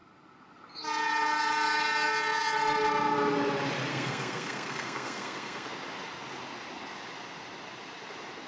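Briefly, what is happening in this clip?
Argo Parahyangan passenger train passing at speed.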